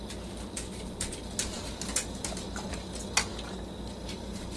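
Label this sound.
woodpecker pecking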